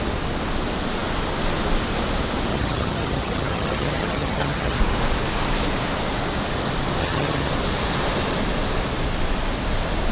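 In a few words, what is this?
surf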